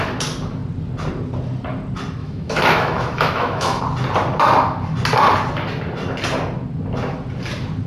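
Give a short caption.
Kittens playing.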